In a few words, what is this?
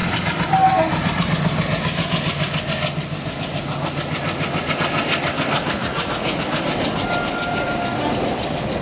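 passenger train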